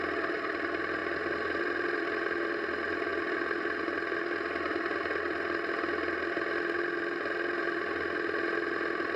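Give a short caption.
Motorcycle engine idling steadily.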